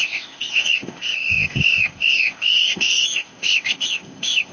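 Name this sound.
bird chicks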